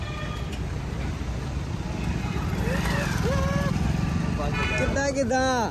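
Road traffic passing close by: cars and a motorcycle go past, with engine and tyre rumble that swells in the middle and then eases.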